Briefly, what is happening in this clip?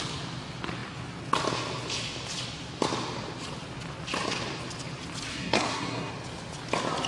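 Tennis balls struck by racquets and bouncing on a hard court during a doubles serve and rally.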